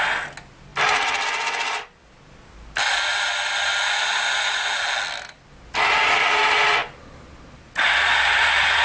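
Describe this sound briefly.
Small electric motors and gearing of a 1962 model excavator whirring as they hoist, swing and lower its clamshell grab.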